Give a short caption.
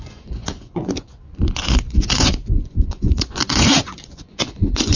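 Paper wrapper being torn and peeled off a Miniverse plastic capsule ball in many short rips, starting and stopping throughout.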